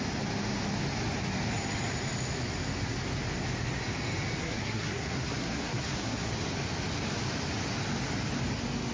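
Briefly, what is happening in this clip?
Steady road traffic: cars, motor scooters and buses passing on a multi-lane city avenue, a constant low rumble.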